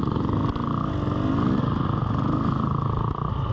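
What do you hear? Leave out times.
KTM EXC 300 two-stroke enduro bike engine running on the trail under varying throttle, its pitch rising and falling as the rider works the throttle.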